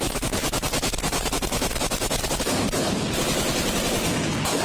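Sustained rapid automatic gunfire, about ten shots a second without a break.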